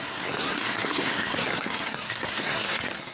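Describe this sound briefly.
Hail and rain falling on a wet dirt track and grass: a dense, steady patter dotted with many sharp ticks of hailstones striking.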